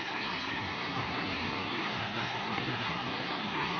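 Flooded Swat River rushing past, a loud, steady roar of fast water with no let-up.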